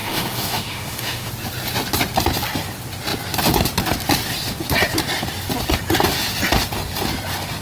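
Padded boxing gloves striking during sparring: a series of irregular dull thuds and slaps, a few of them sharper and louder.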